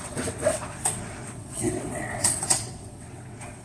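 A few light knocks and clicks with rustling as a raw 20-pound turkey is pushed and worked into the perforated metal basket of a Masterbuilt Butterball XL electric turkey fryer; the two sharpest knocks come about two and a half seconds in.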